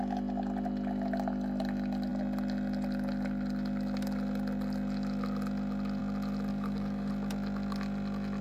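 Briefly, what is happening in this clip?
Capsule coffee machine's vibratory pump humming steadily while it brews a lungo, with coffee running into the cup.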